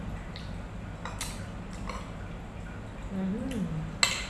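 A few light clicks of a fork and spoon against plates, about one and a half seconds in and near the end, with a short hummed voice sound just before the end.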